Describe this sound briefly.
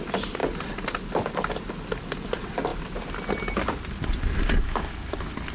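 Scattered light ticks and taps at an uneven pace.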